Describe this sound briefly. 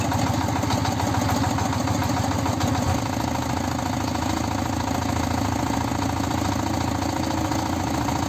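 Kirloskar MegaT 15 power tiller's single-cylinder diesel engine idling steadily.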